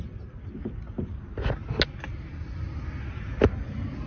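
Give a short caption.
Rear door of a Ford F-150 crew-cab pickup being unlatched and swung open.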